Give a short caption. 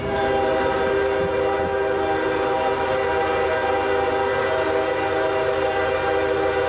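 Freight train rolling past, covered hopper cars rumbling and clicking over the rail joints. After a sudden cut, a Union Pacific diesel locomotive approaches and sounds its air horn in one long chord.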